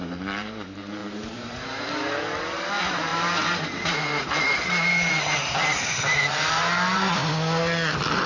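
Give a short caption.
Skoda Fabia R5 rally car's turbocharged 1.6-litre four-cylinder engine revving hard as the car accelerates past, its pitch climbing through each gear and dropping at every shift, several times over.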